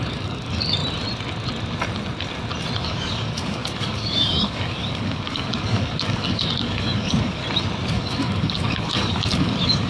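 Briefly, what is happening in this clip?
Bicycle rolling along a sealed path: a steady low tyre-on-asphalt rumble with many small scattered clicks and rattles.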